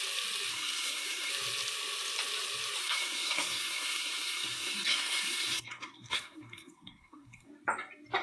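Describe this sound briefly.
Hot oil sizzling steadily as paneer and onions fry, with a metal spoon repeatedly tapping and scraping the pan.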